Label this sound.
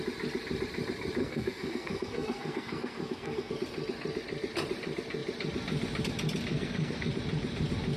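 train engine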